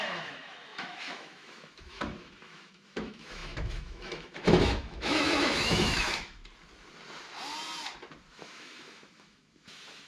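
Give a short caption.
Cordless drill-driver backing out the front fender's screws.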